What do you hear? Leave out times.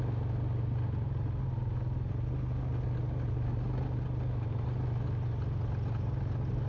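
Honda Recon 250 ATV's single-cylinder four-stroke engine running steadily under way, with clatter from the machine riding over a rough, rocky dirt trail.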